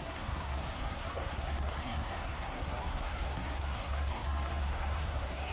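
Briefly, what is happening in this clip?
Small stream flowing and rippling steadily over a shallow bed, with a steady low rumble underneath.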